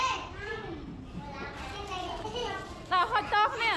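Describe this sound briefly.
A group of young children chattering and calling out together during a classroom game.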